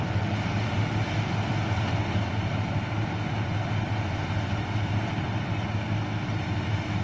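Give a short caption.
Combine harvester with an attached straw baler running under load while harvesting rice: a steady engine hum over the dense mechanical noise of the threshing and baling gear.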